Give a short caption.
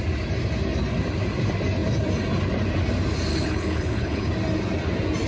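Loaded coal hopper cars of a freight train rolling past: a steady, loud low rumble of steel wheels on the rails.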